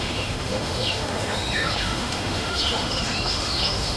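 Small birds chirping and twittering in quick, varied calls over a steady rushing hiss like flowing water: a nature-ambience background track.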